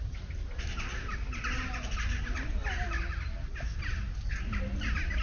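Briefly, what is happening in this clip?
Birds chattering and calling continually.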